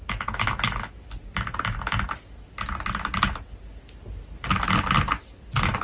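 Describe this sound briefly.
Typing on a modded FL-Esports MK870 tenkeyless mechanical keyboard with Aquaking V3 switches and Keysterine keycaps.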